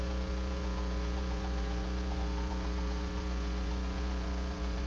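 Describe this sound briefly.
Steady electrical mains hum with a faint hiss, near silence otherwise.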